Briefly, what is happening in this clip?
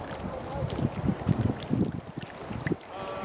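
Wind gusting across the microphone in irregular buffets.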